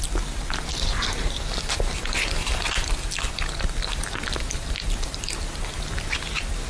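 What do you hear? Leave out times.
Close-miked eating sounds: a metal spoon scraping and clicking in a plastic cup, and the mouth sounds of eating a soft, chilled purple-rice and coconut cream dessert.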